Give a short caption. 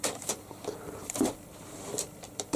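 A cat moving across a cluttered desk: scattered rustles of paper and short taps and soft thumps from its paws, with a faint steady hum behind.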